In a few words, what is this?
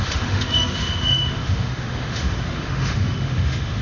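vehicle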